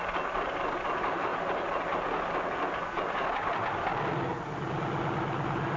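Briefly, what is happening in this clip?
Small piston-engine helicopter running on the ground with its two-blade main rotor turning, warming up before takeoff.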